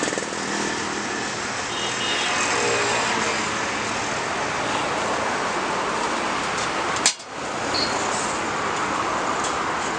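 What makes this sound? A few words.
traffic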